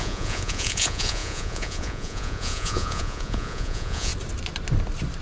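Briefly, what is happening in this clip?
Rustling and scraping as a boot is pulled on and its laces tightened.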